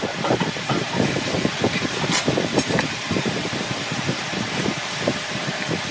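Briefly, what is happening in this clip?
Steel square and pen worked over a rough-sawn wooden board: irregular light scraping and knocking.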